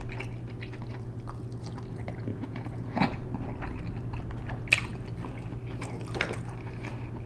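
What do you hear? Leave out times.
A person chewing and biting into seafood boil food.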